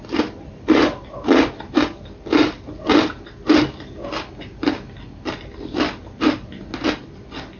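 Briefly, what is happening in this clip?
A person chewing a mouthful of crunchy salad with croutons and cucumber.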